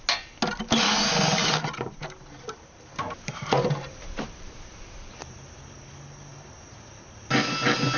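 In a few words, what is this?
power drill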